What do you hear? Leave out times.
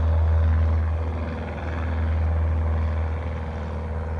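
Cessna 152's four-cylinder Lycoming engine and propeller droning at climb power on its first flight after overhaul.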